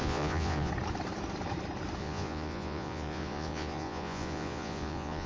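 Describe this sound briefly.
Small boat's motor running steadily under wind and water noise, with scattered knocks and rattles as a lobster pot is handled at the side of the boat.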